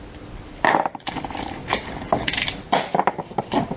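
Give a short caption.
Socket ratchet clicking in irregular runs as it undoes a differential pinion nut, mixed with sharp metal clinks and knocks.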